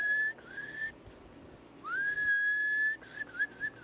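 A person whistling to call puppies: two short rising whistles, then a longer whistle that rises and holds, then a quick warbling trill.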